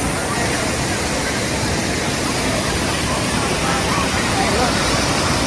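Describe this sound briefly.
Steady rush of a small waterfall and a river running over rocks, the water noise unbroken throughout.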